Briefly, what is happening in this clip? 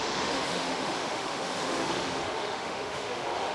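São Paulo Metro Line 3 trains in the station: a steady rumble with a low motor hum.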